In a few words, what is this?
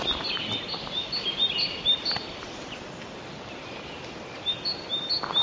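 songbird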